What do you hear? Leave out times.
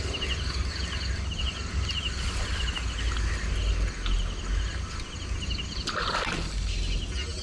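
Outdoor ambience of wind rumbling on the microphone.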